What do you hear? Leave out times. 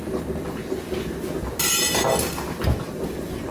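Knife slicing white cabbage on a bamboo cutting board.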